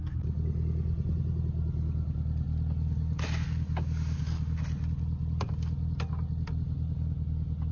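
Grain feed poured from a plastic bucket into a cattle feed trough: a rushing hiss about three and a half seconds in that lasts just over a second, followed by a few sharp knocks. A steady low rumble runs underneath.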